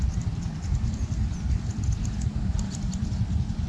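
Wind rumbling on the microphone, with runs of rapid, high-pitched clicking scattered through it.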